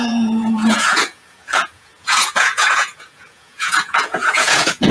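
Hands rummaging through craft supplies for a paper clip: a string of small separate clicks and clatters. A short steady hum-like tone sounds in the first second.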